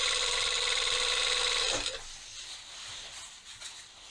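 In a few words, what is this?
sewing machine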